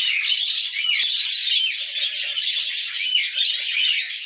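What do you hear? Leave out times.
Budgerigars chattering and warbling without a break: a dense stream of rapid, high-pitched chirps at an even level.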